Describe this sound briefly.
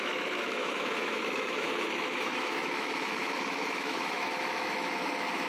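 Walk-behind two-wheel power tiller's single-cylinder diesel engine running steadily under load while puddling a flooded paddy field.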